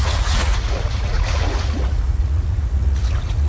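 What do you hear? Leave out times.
Water sloshing and trickling over a steady low rumble.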